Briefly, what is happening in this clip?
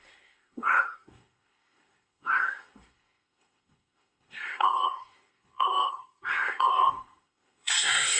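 Hard exhales from a person exercising.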